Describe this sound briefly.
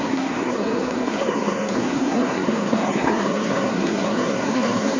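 Komatsu PC200 excavator's diesel engine working steadily under hydraulic load as the machine pushes over trees.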